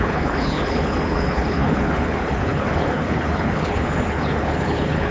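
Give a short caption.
Steady outdoor background rumble around railway tracks, with a few faint bird chirps.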